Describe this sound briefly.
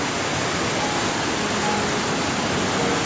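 A waterfall cascading over rock, its water rushing in a loud, steady, unbroken hiss.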